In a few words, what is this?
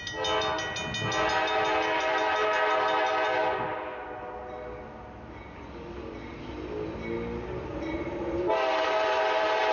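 train horn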